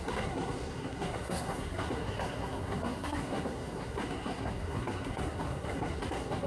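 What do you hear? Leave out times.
Cassiopeia sleeper train's E26 series passenger cars rolling past: a steady rumble with a fast, continuous clickety-clack of wheels over the rail joints.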